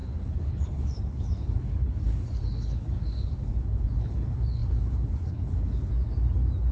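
Steady low wind rumble on the microphone, with a few faint bird chirps scattered through it.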